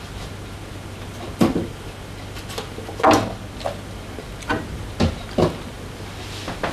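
Scattered knocks and clatters of things being handled, about seven in all and the loudest about three seconds in, over a faint steady low hum.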